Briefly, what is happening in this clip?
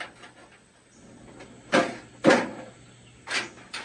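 Coleman 442 camp stove being handled: scattered light clicks and knocks.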